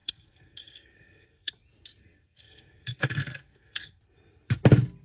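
Two-part aluminium bait mold being handled and pulled apart: a few light metal clicks, then louder metallic clatter about two and a half seconds in and the loudest clanks near the end.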